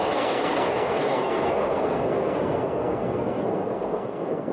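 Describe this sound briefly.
A long JR Freight container train hauled by an EF210 electric locomotive passes at speed.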